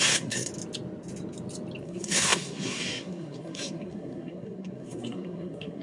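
Close-up chewing of food, with small wet clicks of the mouth and a louder crunchy bite about two seconds in.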